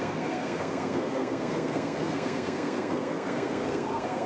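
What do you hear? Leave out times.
Shinkansen 200 series bullet train moving along a station platform close by.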